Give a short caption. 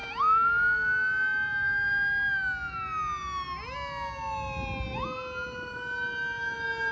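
Fire engine's siren wailing.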